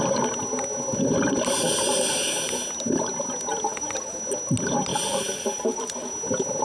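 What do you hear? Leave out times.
Scuba diver's breathing recorded underwater.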